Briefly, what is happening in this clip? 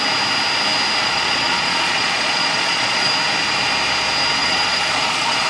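IKAWA Home hot-air coffee roaster running mid-roast: its fan blows steadily through the roast chamber, keeping the beans swirling, with a high whine on top.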